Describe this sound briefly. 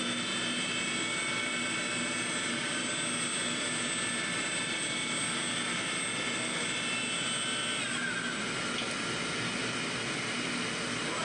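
Walter Helitronic CNC tool and cutter grinder running its warm-up program at 120% speed override: a steady whine of several tones from the spindle and axis drives.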